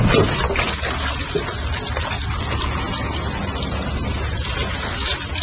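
Two sharp knocks at the start, then water running in a steady rush as plants are watered.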